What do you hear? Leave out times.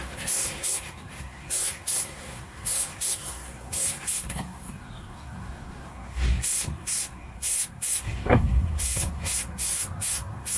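Aerosol can of spray carpet adhesive hissing in a rapid series of short bursts, as the glue is sprayed onto the carpet backing and the van panel.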